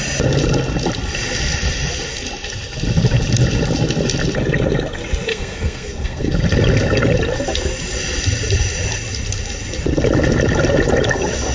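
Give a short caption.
Scuba diver breathing through a regulator underwater: a hiss on each inhale.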